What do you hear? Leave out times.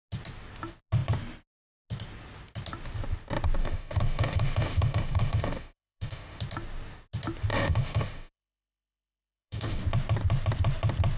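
Quick runs of clicks and taps from a computer mouse and keyboard being worked at a desk, broken by short stretches of dead silence.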